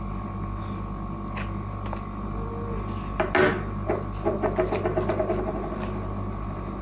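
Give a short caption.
Handling noise of an opened aluminium laptop and small tools on a tabletop.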